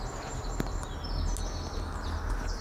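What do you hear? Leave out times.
Small birds chirping, a quick run of short, high notes, over a steady low rumble.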